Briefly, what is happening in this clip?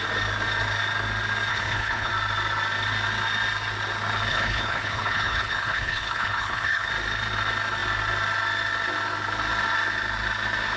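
Esky Lama V4 coaxial RC helicopter with Xtrèm motors in flight, its electric motors and twin rotors giving a steady high whine.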